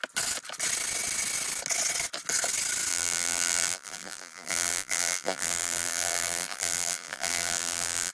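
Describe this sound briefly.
A wooden-backed scrubber scrubbed rapidly back and forth over the rusty metal canister of an old hand-crank ice cream maker, wet with rust-stained liquid.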